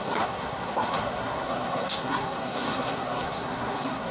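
A person chewing a lettuce-wrapped burger: a handful of separate short wet smacks and clicks, the loudest about a third of a second in, over a steady background hiss.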